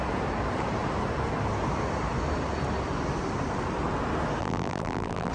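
Steady outdoor street noise of road traffic and city ambience, with no distinct events.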